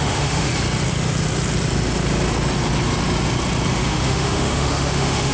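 Small motor scooter engines running steadily at low speed, a continuous hum with a haze of noise, heard from a bike on a rough dirt track.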